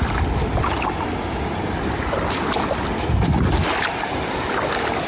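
Feet wading and splashing through shallow river water, in scattered short splashes over the rush of the flowing river, with one louder low thump a little past halfway.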